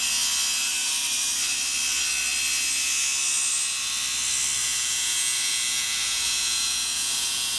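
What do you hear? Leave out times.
Electric power tool cutting wood.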